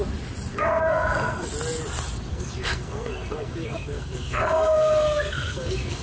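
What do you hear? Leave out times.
A dog whining and crying.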